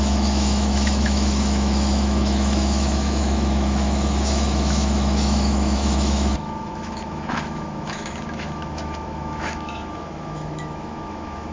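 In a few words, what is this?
locomotive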